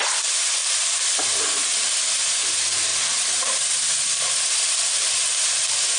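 Diced onion sizzling steadily in hot olive oil in a stainless steel sauté pan, with a few light clicks.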